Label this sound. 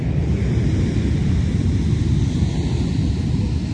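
aircraft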